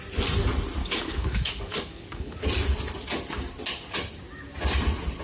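Scattered clicks and knocks, with three dull thumps about two seconds apart.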